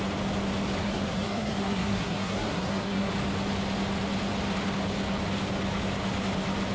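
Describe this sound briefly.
New Holland 38 flail chopper running at full speed, chopping corn stalks and blowing them into a chopper box.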